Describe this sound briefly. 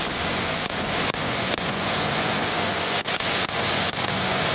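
Steady, noisy din of a crowded training hall full of children moving about on floor mats, with scattered light knocks.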